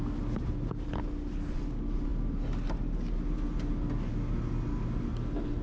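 Steady city-street vehicle noise: a low rumble with a constant hum, and a few light clicks early and again about two and a half seconds in.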